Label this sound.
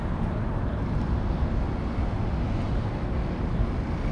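traffic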